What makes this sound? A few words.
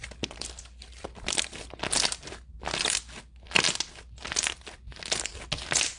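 slime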